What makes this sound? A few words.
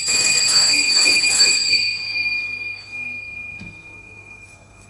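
altar bell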